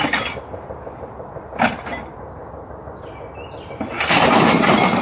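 Two short knocks of an axe against an old TV set's casing, then a loud clattering crash of about a second as the set is thrown and lands tumbling on the ground.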